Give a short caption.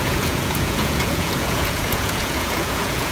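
Steady rain during a thunderstorm.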